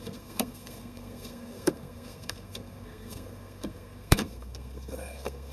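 Scattered sharp plastic clicks and snaps as the plastic trim clips are pried and the roof-rail trim piece above a Saturn SC's seatbelt is worked loose, the loudest snap about four seconds in. A low steady hum runs underneath.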